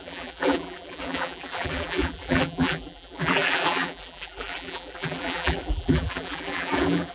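Paper towel rubbing and wiping across a plastic kayak deck in irregular strokes, with one longer, louder swipe about halfway through. It is the wiping-off of excess sealant from around a freshly mounted rod holder.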